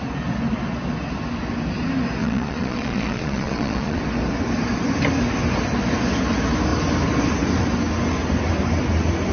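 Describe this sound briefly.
N700-series Mizuho Shinkansen pulling out of the station and gathering speed past the platform: a steady rumble of wheels and running gear that grows louder as the cars stream by.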